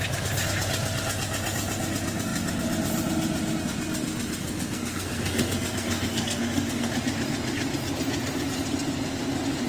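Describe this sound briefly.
Ekota Express intercity train, hauled by a diesel locomotive, approaching and passing.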